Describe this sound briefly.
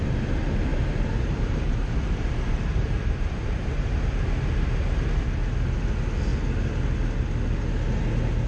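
Tecnam light aircraft's piston engine and propeller drone steadily inside the cockpit, with rushing airflow noise.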